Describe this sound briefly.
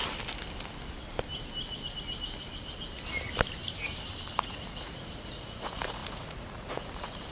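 Forest ambience.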